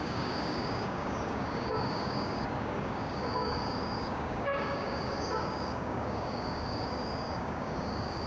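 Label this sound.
outdoor ambience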